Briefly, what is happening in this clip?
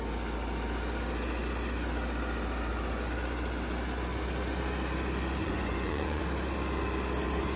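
Tractor diesel engine running steadily under load, driving a super seeder (a PTO-driven rotary tiller and seed drill) through the soil.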